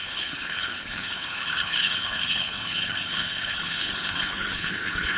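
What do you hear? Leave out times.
Steady outdoor airfield background noise.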